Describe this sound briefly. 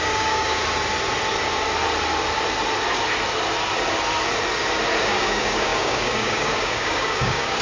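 Handheld hair dryer blowing steadily.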